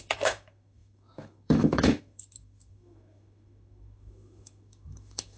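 Hand tools being handled: a steel socket and extension clicked together and a plastic socket case handled, giving sharp metallic clicks and clatters in two clusters, at the start and about two seconds in, with a single click near the end.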